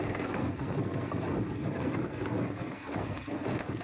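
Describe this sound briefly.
Vehicle driving over a rough, stony dirt road: a steady rumble with scattered knocks and rattles from the jolting, and wind buffeting the microphone.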